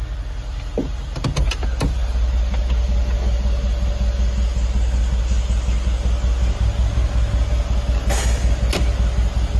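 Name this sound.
car engine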